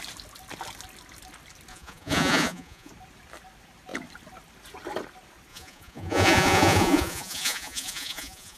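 Asian elephant squirting water from its trunk into a shallow stream: several separate splashing gushes, a short loud one about two and a half seconds in and the longest, loudest one about six and a half seconds in.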